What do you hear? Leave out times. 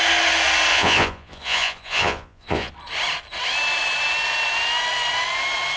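Xenon CDD 505 cordless drill driving a screw into hard wood through its flexible shaft extension. The motor runs in a few short bursts and quick pulses.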